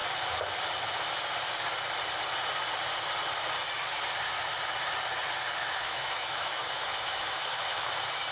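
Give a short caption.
Sawmill band saw running steadily and ripping long wooden planks: a loud, continuous noisy whine with a steady high tone.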